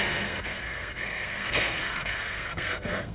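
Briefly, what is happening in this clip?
A steady stream of breath blown onto the back of a hand, hissing, with repeated short extra bursts pushed into it. The bursts mark the accents of a horn excerpt, shaping the air as it would go into the horn.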